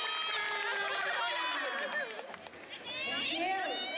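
An audience of many voices cheering and shrieking, with high calls overlapping one another. It dips briefly a little past halfway, then swells again near the end.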